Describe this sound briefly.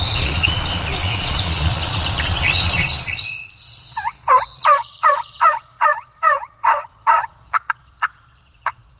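Wild turkey yelping.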